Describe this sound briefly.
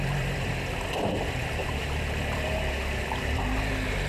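Jeep Wrangler engine running low and steady as the Jeep creeps down rock ledges.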